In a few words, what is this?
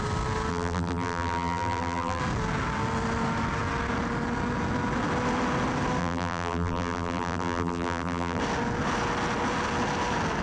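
motorcycle engine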